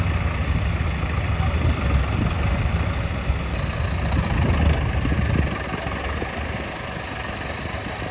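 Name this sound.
diesel engine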